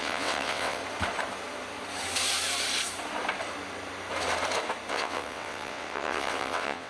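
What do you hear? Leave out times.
HSM 405H harvester's diesel engine and hydraulics running steadily while its harvester head feeds and handles a stem.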